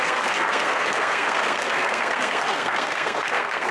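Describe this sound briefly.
Audience applauding.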